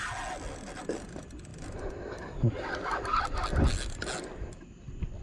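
Handling noise: scraping and rubbing close to the microphone, with a couple of dull knocks partway through.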